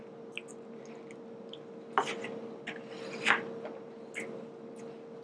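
A person eating: faint chewing and mouth sounds with a few short, light clicks, over a steady faint hum.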